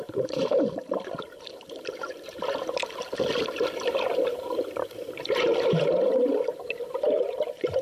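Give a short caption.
Water sloshing and gurgling around an underwater camera submerged in shallow sea water, coming in irregular surges with scattered sharp clicks and knocks.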